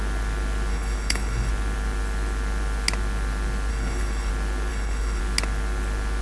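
Three separate computer mouse clicks, a second or two apart, over a steady low hum.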